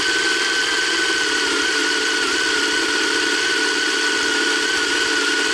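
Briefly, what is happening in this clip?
The small electric motor of a 3D-printed V8 engine model running, driving its plastic crank, pistons and belt pulleys with a steady high whine.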